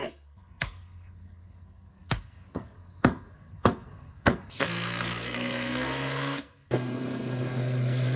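Cordless impact driver running in short bursts, driving screws into wooden form boards, with several sharp knocks between the bursts. From about six and a half seconds in, a steady low mechanical hum.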